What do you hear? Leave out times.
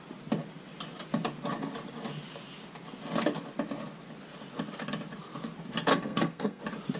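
Irregular small clicks, taps and scrapes of metal and plastic parts being handled as a car's in-tank fuel pump assembly is seated in the tank and its mounting flange fitted by hand.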